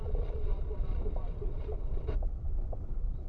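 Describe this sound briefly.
Low, steady engine and tyre rumble inside a car driving slowly over a rough road, with scattered knocks from bumps.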